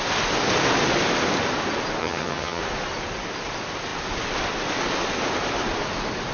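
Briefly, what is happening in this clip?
Ocean surf.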